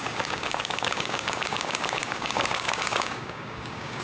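Fast, even clatter of about nine knocks a second for some three seconds, then stopping: a 5.56 magazine seated in a pouch fitted with a kydex MRPKI retention insert, rattling as the pouch is shaken to test that the magazine stays put.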